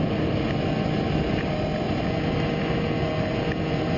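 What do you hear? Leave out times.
Onboard sound of a Predator model aircraft in flight: a steady drone from its motor and propeller under loud wind rush over the camera.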